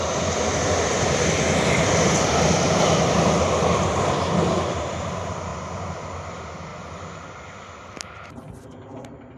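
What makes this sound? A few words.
vehicle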